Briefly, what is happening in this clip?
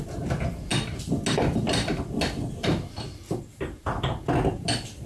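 Bench vise and metal parts being handled.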